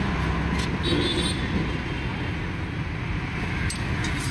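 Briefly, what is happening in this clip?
Steady rumble of passing road traffic, with a few light clicks.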